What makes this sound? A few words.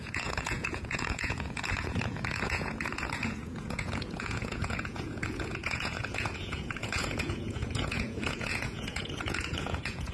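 ASMR triggers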